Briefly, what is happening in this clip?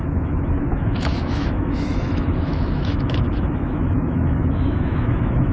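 A car driving.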